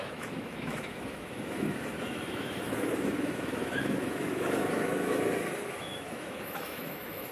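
Street ambience with traffic: a vehicle passing, its noise swelling in the middle and then fading.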